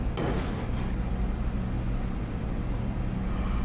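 Steady low hum of an overhead projector's fan, with one short knock about half a second in as a glass bottle in its balancing holder is set down on the bench.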